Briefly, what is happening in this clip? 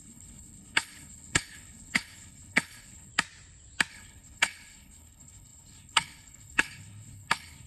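Steel splitting wedge being driven into a red oak round with a 3-pound mini sledge.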